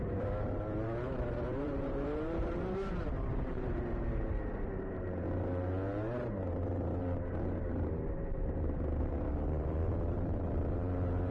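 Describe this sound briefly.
Rotax Junior Max kart's single-cylinder two-stroke engine at racing speed, heard onboard, its pitch climbing along the straights and dropping off for the corners several times.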